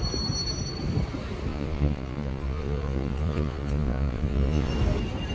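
Busy city street ambience: a steady low rumble of traffic and buses, with a few faint high whines over it.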